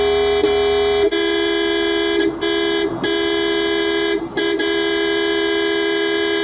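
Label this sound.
car horn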